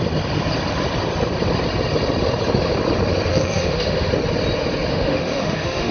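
A large vehicle's engine running steadily close by, with two faint brief high squeaks.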